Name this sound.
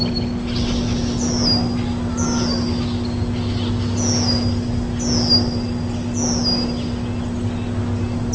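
goose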